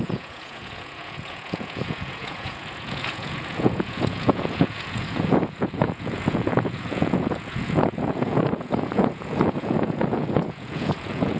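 Noise of riding along a street: irregular wind buffeting and rumbling thumps on the microphone, no steady engine note, growing heavier about three and a half seconds in.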